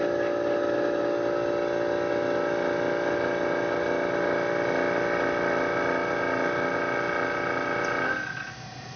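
Vacuum pump running with a steady, loud, many-toned hum as it evacuates an air-conditioning coil for a vacuum decay leak test. It cuts off about eight and a half seconds in, once the vacuum has been pulled and the test moves to its stabilize stage.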